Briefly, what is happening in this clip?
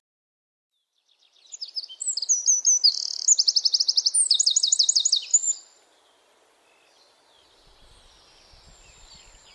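Garden songbirds singing in short bursts of high twittering and rapid trilled phrases.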